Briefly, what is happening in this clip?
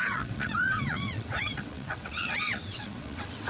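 A flock of gulls calling.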